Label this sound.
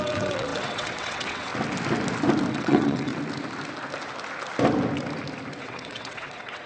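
crowd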